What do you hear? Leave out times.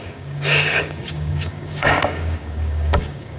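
A person's hands moving and rubbing while signing.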